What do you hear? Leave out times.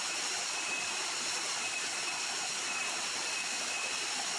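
Small waterfall cascading down a rock face into a pool: a steady rush of falling water.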